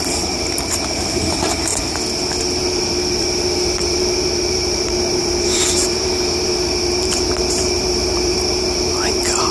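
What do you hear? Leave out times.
A cat chewing a praying mantis.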